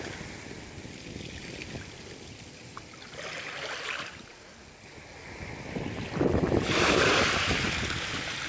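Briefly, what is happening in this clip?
Small waves lapping and washing onto a beach, rising and falling in several slow swells, with some wind rumble on the microphone.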